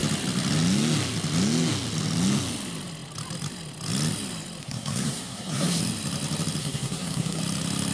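Radial engine of a large scale model Yak-55M being blipped on the throttle as the model taxis on grass: about seven short rises and falls in pitch, then a steady idle from about five and a half seconds in.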